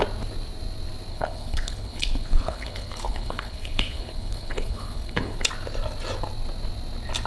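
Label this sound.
chewing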